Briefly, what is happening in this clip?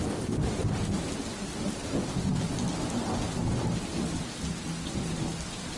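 Thunderstorm: steady rain hiss that fades in.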